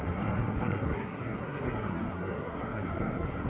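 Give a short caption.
Yamaha Sniper 150's single-cylinder four-stroke engine running while the motorcycle is under way, with steady wind and road noise.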